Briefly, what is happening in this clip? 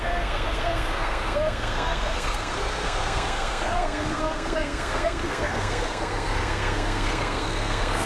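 Isuzu Grafter cage-tipper truck's diesel engine running as the truck creeps up the lane and pulls alongside, a steady low hum.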